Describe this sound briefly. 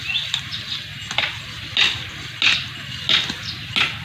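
A stake being hammered into the ground to tether a cow.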